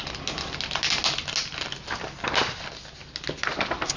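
Plastic packaging crinkling and rustling in irregular short bursts as a wrapped item is handled and unwrapped, mixed with paper pages being handled.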